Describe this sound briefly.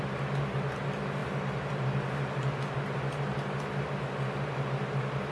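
Steady low hum with an even hiss, unchanging throughout: constant background machine noise.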